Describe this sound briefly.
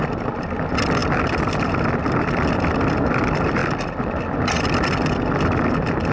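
Blokart land yacht rolling fast over asphalt: a steady rumble of the small tyres on the rough surface mixed with wind buffeting the low-mounted camera microphone, dipping briefly a few times.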